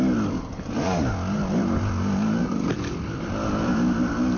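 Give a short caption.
Dirt bike engine revving up and down as it is ridden through an off-road race course.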